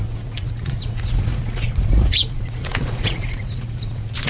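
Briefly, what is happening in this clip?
A flock of house sparrows chirping: many short, sharp chirps coming irregularly, over a steady low hum.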